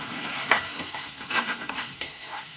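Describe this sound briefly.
Chopped garlic and onion sizzling in oil in a non-stick frying pan, with a spatula scraping and tapping against the pan as it stirs them.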